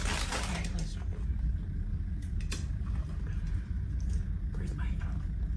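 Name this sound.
packet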